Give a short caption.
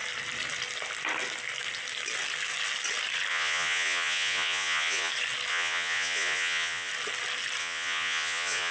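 Chopped onions sizzling in hot oil in a kadhai, stirred with a flat steel spatula that clicks and scrapes against the pan now and then.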